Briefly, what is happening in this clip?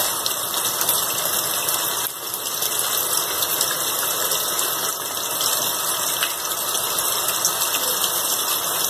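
Consul CWG12 top-loading washing machine filling its tub with water for the rinse: a steady rush of water pouring in.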